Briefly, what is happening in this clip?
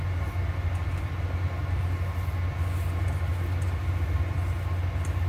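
A steady low hum, like a motor or appliance running.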